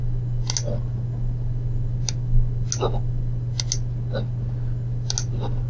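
Computer mouse buttons clicking: about seven faint, single, sharp clicks at irregular intervals, over a low steady hum.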